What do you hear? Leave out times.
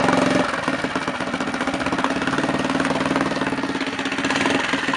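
Honda 5 HP single-cylinder four-stroke outboard running on a test barrel. Its sound swells and eases a couple of times.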